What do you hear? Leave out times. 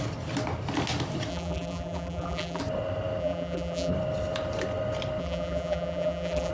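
Plastic vacuum-sealed bag crinkling and clicking as it is handled and lowered into a water bath.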